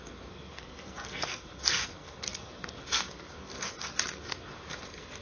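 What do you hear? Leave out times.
Gift wrapping paper being torn and peeled off a small box by hand, in short irregular rips and crinkles.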